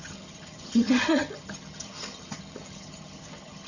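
A short burst of voice about a second in, then faint clicks and mouth sounds of people eating at a table.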